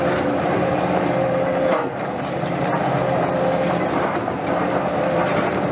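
Caterpillar 330F excavator running under load with a steady hydraulic whine as its crusher jaws close on reinforced concrete, with concrete crunching and cracking.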